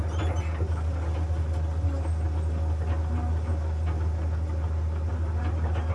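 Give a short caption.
Tracked excavator's diesel engine running steadily under load, heard from inside its bucket, with a few sharp metal clanks as the bucket moves.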